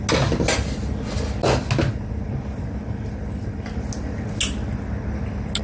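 A few short clinks and knocks of a plate and utensils being handled. The loudest comes about one and a half seconds in, and two more fall near the end, over a faint steady hum.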